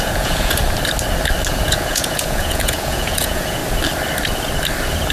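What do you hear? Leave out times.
Cooked mud crab being eaten by hand: scattered small, sharp cracks and clicks of shell being broken and chewed, over a steady low rumble.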